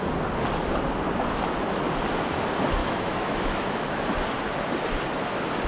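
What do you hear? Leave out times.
Ocean surf breaking and washing up the beach, a steady rushing hiss, with wind buffeting the microphone.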